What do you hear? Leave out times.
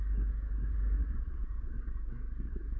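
Four-wheel-drive vehicle's engine running while the vehicle stands still, picked up by a GoPro mounted low on the outside as a heavy low rumble.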